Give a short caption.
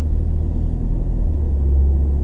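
Steady low road and engine rumble inside a moving car's cabin.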